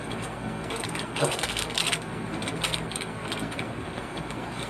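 Small plastic clicks and rattles of a disposable syringe, needle and needle cap being handled as the needle is twisted back on, with a cluster of clicks about one and a half to two seconds in.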